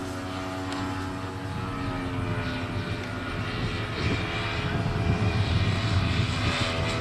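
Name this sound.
model airplane engine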